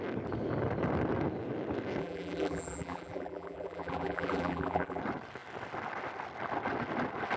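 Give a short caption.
Wind rushing over the microphone while moving along a road, mixed with the engines and tyres of traffic going by: auto-rickshaws, a truck and cars.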